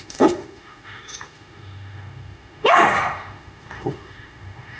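Dog barking: a soft short yip about half a second in, one loud bark about three seconds in, and a small short one about a second later.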